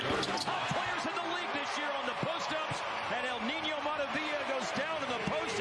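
Basketball game court sound: a ball dribbled on a hardwood floor and sneakers squeaking in short chirps, over a steady arena crowd din.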